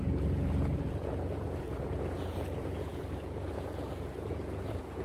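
Motorboat engine running steadily, a low even hum, with wind noise on the microphone.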